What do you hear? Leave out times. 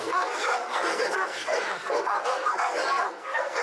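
Several dogs barking and yelping without pause, their barks overlapping into a continuous din.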